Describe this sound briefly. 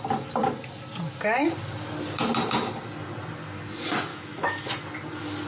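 Wooden spoon stirring a thick minced-meat tomato sauce in a non-stick frying pan, with irregular scrapes and knocks of the spoon against the pan.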